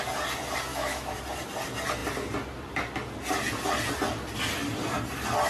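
Wooden spatula scraping and stirring a thick butter-and-flour roux around a non-stick frying pan in irregular strokes, the roux stage of a white sauce before the milk goes in.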